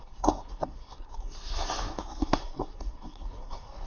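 Fingers picking and scratching at the edge of a cardboard box to open it: light scratches, small clicks and rustles, with a longer rasp about two seconds in.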